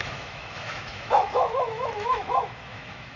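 A dog whining and yelping in drawn-out calls that waver up and down in pitch: one at the start, then a longer run about a second in.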